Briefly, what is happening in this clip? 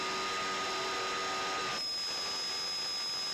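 Electric motor of a Phoenix Evolution 2600 RC glider running in flight, a loud steady whine over heavy hiss.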